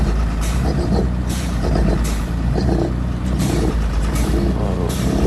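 Diesel engine of a forestry skidder running under load, with a hissing rush that comes back about once a second.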